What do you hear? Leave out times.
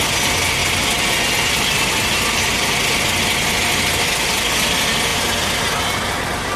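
Car ferry's engines running steadily during the crossing, a constant low drone with a wash of mechanical noise over it.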